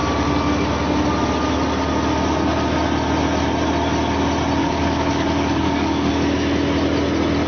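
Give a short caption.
Small motor of a miniature model wheat thresher running steadily under load as it threshes wheat, a continuous drone with a slightly wavering whine.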